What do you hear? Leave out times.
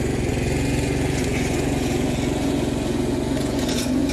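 Petrol walk-behind lawn mower running steadily while cutting grass.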